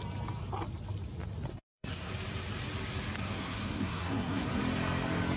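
A motor vehicle's engine running nearby: a steady low drone that swells a little in the second half. The sound cuts out completely for a moment about one and a half seconds in.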